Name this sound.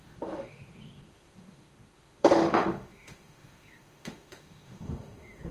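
thunderstorm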